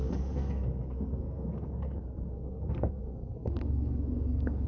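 Isuzu D-Max ute driving slowly along a dirt track: a steady low rumble of engine and tyres, with a few light knocks and rattles.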